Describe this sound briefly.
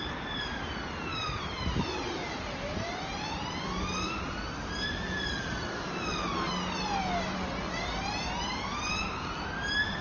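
An emergency vehicle's siren wailing.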